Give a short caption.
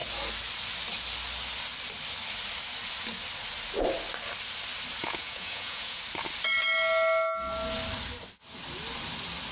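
Sliced bitter gourd sizzling in hot oil in a wok as it is stirred with a metal spoon: a steady frying hiss with a few sharp clinks of the spoon on the pan.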